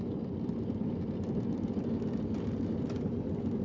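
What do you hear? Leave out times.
Jet boat engine and jet drive running steadily under way.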